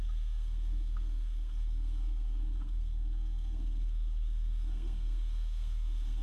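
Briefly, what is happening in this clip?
A boat under way: a 225-horsepower outboard motor running steadily, heard as a heavy low drone under the hiss of churning wake water.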